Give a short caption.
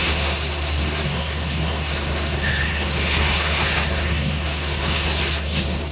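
Nitrogen gas from a cylinder rushing through an air conditioner's condenser coil and hissing out of the open outlet pipe into a rag held over it: a nitrogen flush of the condenser.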